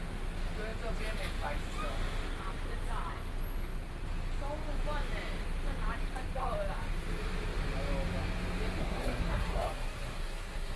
Nanchang Rd., Taipei City - Rainy Day
Rainy Day, Traffic noise and the crowd, Sony PCM D50 + Soundman OKM II
Taipei City, Taiwan, 16 August 2013